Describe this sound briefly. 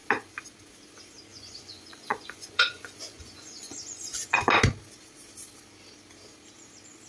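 Wooden rolling pin rolling out dough on a bamboo cutting board, with about a dozen scattered sharp knocks of wood on wood.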